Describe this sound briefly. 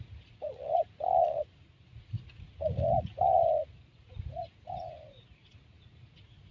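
Spotted dove cooing.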